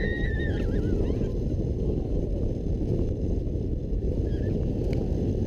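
Heavy wind rushing over the microphone of a camera riding the front of a moving roller coaster train, a steady low roar throughout. A brief high-pitched cry sounds in the first half second.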